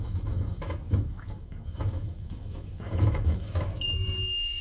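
A smoke alarm sounds about four seconds in with a loud, high-pitched steady beep lasting about a second, set off by smoke from butter burning in the pan. Before it, faint scrapes and clinks of a spatula against a stainless steel pan.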